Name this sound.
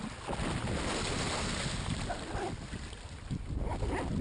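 dolphin splash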